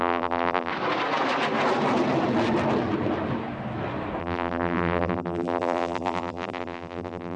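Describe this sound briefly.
Jet noise from a Eurofighter Typhoon's twin Eurojet EJ200 turbofans as it manoeuvres overhead.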